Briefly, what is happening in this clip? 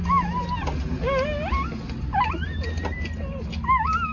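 Three-day-old Jindo puppies squeaking and whimpering, several at once: a run of short, high cries that rise and fall in pitch, one after another.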